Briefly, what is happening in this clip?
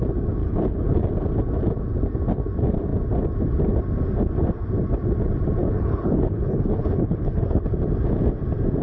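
Wind rushing over a helmet-camera microphone on a moving motorcycle, with the bike's engine and road noise underneath.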